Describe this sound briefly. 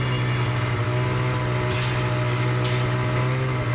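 Engine of a powersports vehicle fitted with a new Straight Line Performance aftermarket exhaust, running at a steady speed.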